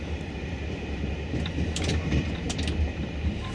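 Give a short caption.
Sleeper train running, heard from inside the carriage: a steady low rumble with a few short, sharp clicks and rattles scattered through it.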